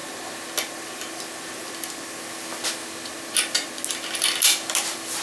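Small sharp metallic clicks and ticks of lock picking tools working in a brass Vachette V5 euro cylinder: a few sparse ones at first, then a quick cluster in the second half, the loudest about two-thirds of the way through.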